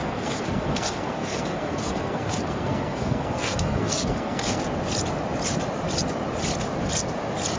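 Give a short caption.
Fishing reel being cranked steadily to bring in a hooked fish.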